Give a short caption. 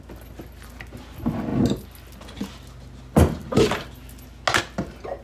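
Kitchen handling sounds: quiet rustling as tortillas are moved on the countertop.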